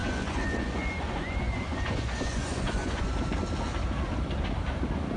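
Canadian Pacific freight train passing, led by diesel locomotives: a loud, steady low rumble, with thin high squealing tones that come and go in the middle.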